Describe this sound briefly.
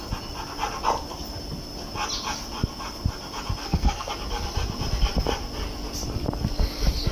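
A Rottweiler panting with its mouth open, with scattered light knocks and thumps around it.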